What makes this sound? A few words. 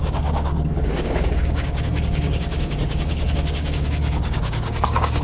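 toothbrush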